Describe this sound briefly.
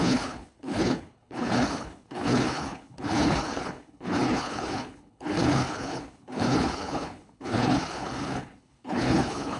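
Vitamix blender worked on its pulse switch, blending tomatoes.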